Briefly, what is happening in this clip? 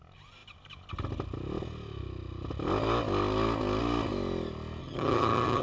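Honda CRF 240 (a bored-out, hot-cammed CRF230) single-cylinder four-stroke dirt bike engine revving under load on a steep muddy climb.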